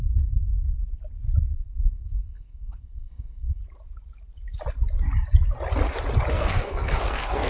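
Low wind rumble on the microphone, then about halfway through a loud rush of water splashing and streaming as a wet cast net is hauled up out of the shallow lake.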